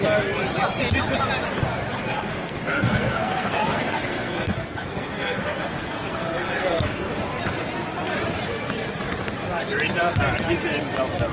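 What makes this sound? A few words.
basketball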